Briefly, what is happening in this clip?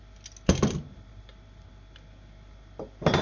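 Copper pipe and a tube cutter being handled and set down on a rubber mat.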